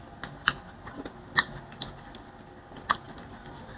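A few soft, sharp mouth clicks and smacks of a man chewing food close to the microphone, spaced irregularly, the loudest about one and a half seconds in and again about three seconds in.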